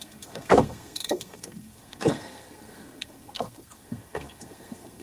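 Water lapping and slapping against the hull of a small fishing boat, with a louder slap about a second in and another a second and a half later, and a few light clicks between.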